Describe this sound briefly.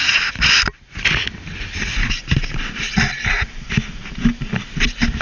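Handling noise from a handheld camera being carried on foot: irregular knocks, thumps and scraping, likely with footsteps on the gravel path.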